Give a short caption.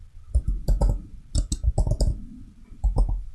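Typing on a computer keyboard: runs of quick keystroke clicks.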